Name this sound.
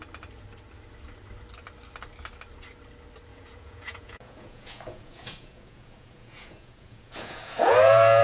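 siren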